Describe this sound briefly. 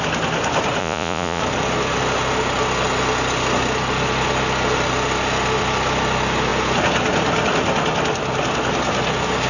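Gasoline engine of a large trailer-mounted wood chipper running steadily while branches are fed in and chipped.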